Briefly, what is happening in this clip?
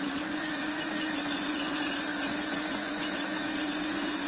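Earthwise 7.5-inch, 2.5-amp electric tiller running with a steady whine as its tines churn into grassy lawn.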